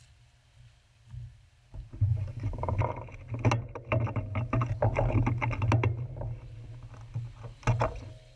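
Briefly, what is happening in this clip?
Handling noise on a handlebar-mounted GoPro as the bicycle is worked on: rustling, scraping and rattling with many sharp clicks and knocks, in two long spells with a pause between.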